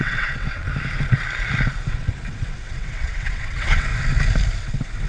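Skis scraping over icy, hard-packed snow, a hiss that comes and goes with each turn, with wind rumbling on the microphone.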